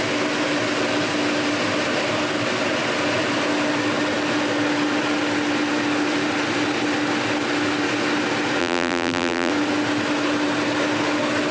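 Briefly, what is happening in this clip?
Höcker Polytechnik centrifugal extraction fan running at steady speed: a loud, even rush of air with a steady hum.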